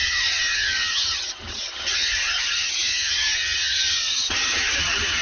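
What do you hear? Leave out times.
Motor-driven abrasive wheels grinding and sanding knife blades and wooden handles: a steady rasping hiss that shifts in character a few times.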